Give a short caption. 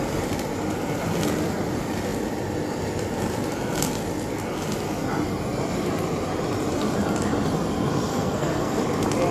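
Handheld butane blowtorch burning steadily as its flame sears mackerel.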